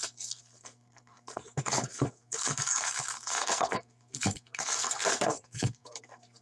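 Cardboard box of hockey card packs being opened by hand: the wrapping crinkles and tears, the lid flap is pulled open and foil packs are lifted out, making a run of irregular crackling and rustling bursts, densest from about one and a half to five and a half seconds in. A faint steady electrical hum lies underneath.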